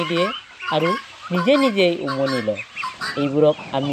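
Domestic fowl calling: a series of short, pitched clucking calls, about six in four seconds, some rising and falling in pitch.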